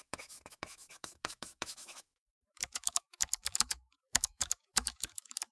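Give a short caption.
Typing on a computer keyboard: quick runs of key clicks.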